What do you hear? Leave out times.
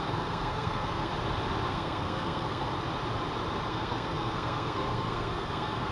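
Steady road noise inside a car's cabin at highway speed, tyres and engine running evenly.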